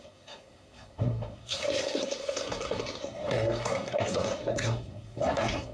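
Chopped vegetables and their wash water poured from a plastic bowl into a steel cooking pot: a splashing rush of water starting about half a second in, with a few knocks as pieces land.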